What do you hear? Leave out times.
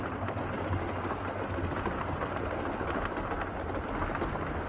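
7mm-scale model train running on the layout: a steady rattle of metal wheels on the track with a low motor hum.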